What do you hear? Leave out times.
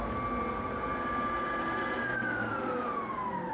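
Electric stand mixer beating cookie batter, its motor running with a steady whine.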